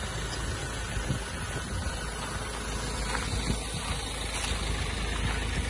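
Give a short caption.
Ford Ranger's 2.2 TDCi four-cylinder diesel idling steadily as a low rumble.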